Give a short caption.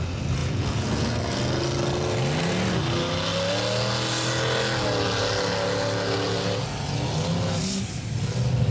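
Lifted Chevy mud trucks on oversized tractor tires driving through a mud bog, their engines running loud and revving, the pitch dipping and climbing again several times as the throttle changes.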